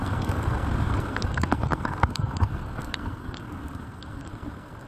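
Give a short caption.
Motorcycle on the move.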